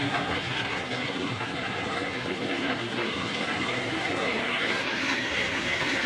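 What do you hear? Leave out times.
Stone crusher plant machinery running: a loud, continuous mechanical rattle and clatter.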